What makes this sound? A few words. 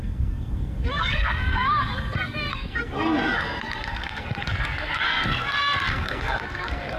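voices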